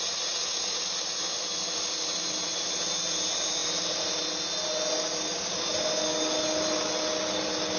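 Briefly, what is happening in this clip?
Electric band sawmill with a 15 kW motor, its band blade sawing lengthwise through a large log: a loud, steady, high-pitched sawing hiss.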